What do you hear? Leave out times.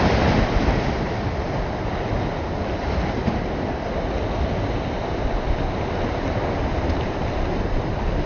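Sea surf washing and breaking against a rocky shore, swelling louder in several surges, with wind rumbling on the microphone.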